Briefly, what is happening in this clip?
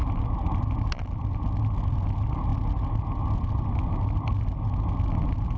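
Steady rush of wind and road noise on a handlebar-mounted camera on a road bike riding at race speed in a pack, with scattered short clicks from the bikes.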